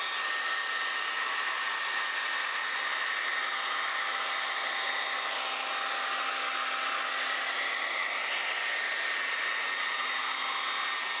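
Old handheld hair dryer running steadily, a constant rush of air with a faint high whine, blowing hot air onto a tablet's glass to soften the adhesive underneath.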